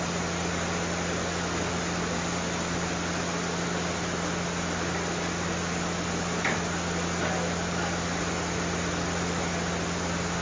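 A steady low mechanical hum with hiss, and a single sharp click about six seconds in.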